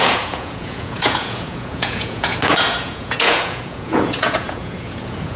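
Kitchen handling clatter: a series of sharp clicks and clinks from a metal spatula and fork against a glass bowl and plate as a thick piece of meat is lifted out and set down.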